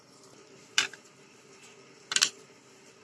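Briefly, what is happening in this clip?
Boiled potatoes being mashed and pressed by hand against a plastic plate.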